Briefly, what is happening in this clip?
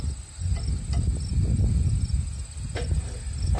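Crickets chirping steadily under a low, uneven rumble. Several sharp metallic clicks and knocks come as a steel sawmill bunk is shifted on its bolted track.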